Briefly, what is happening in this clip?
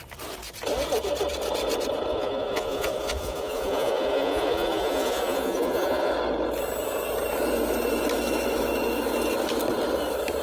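Radio-controlled Caterpillar D10T model bulldozer running, its drive motors and gearboxes whirring steadily as the tracks move it through sand and the blade pushes sand. A few clicks come first.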